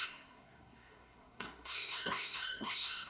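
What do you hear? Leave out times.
Old English Sheepdog puppy squeaking in high-pitched whines.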